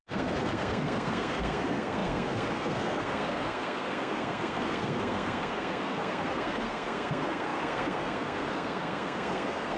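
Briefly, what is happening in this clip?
Rushing whitewater of a river rapid, heard from a kayak in the current, as a steady loud wash of water noise.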